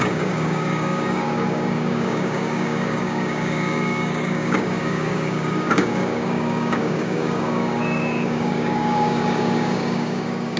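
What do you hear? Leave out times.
Steady drone of a skid-steer loader's engine and a portable generator running together, powering a small compost screener. A few short knocks come through it.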